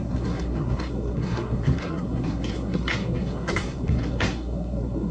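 A dog's claws clicking on a hard floor as it walks: a handful of faint, irregularly spaced clicks.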